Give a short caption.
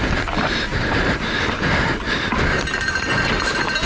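Mountain bike descending a rough, rocky dirt trail at race pace: tyres crunching over dirt and stones and the bike rattling and knocking over roots and rocks, with wind on the microphone.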